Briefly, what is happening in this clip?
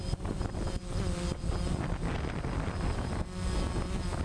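DJI Phantom quadcopter's electric motors and propellers buzzing steadily, heard from the GoPro on the drone's body. Wind buffets the microphone with a heavy low rumble. The motor pitch wavers up and down as the drone manoeuvres.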